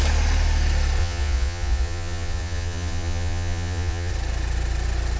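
2007 Pontiac Solstice GXP's 2.0-litre turbocharged four-cylinder engine firing up after cranking. It runs loudest for about the first second and a half, then settles into a steady idle.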